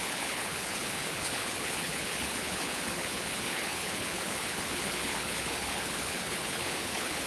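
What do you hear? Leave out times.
Heavy tropical downpour falling steadily on a paved road and forecourt: a dense, even hiss that holds at one level throughout.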